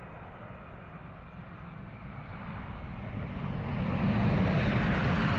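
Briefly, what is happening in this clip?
Boeing 787 twin jet engines in reverse thrust as the airliner slows down on the runway just after landing.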